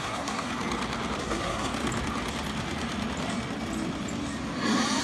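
Model electric train running on a layout, a steady rumble of its motor and wheels on the track, briefly louder near the end.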